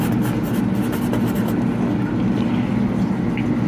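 A pen writing on a paper sticky note: light scratching strokes of the nib for the first couple of seconds, then stopping, over a steady low hum.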